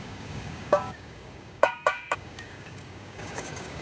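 Metal camp cookware clinking. There is a short ringing clink about a second in, then a louder clink near two seconds that rings briefly, followed by a few lighter taps.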